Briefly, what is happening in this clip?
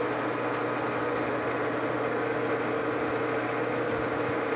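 Metal lathe running steadily under power, a constant hum with several steady tones, as a toolbit chamfers the corner of a hot-rolled steel bar.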